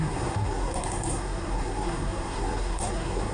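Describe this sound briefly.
A few faint, scattered clicks from operating a computer while scrolling through a document, over a steady low hum.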